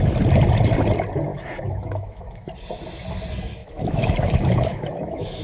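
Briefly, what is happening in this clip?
A scuba diver breathing through a regulator underwater.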